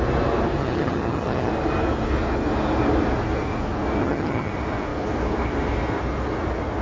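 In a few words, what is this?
traffic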